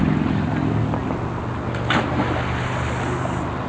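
Steady low mechanical hum under a hiss of outdoor noise, with a brief swish about two seconds in.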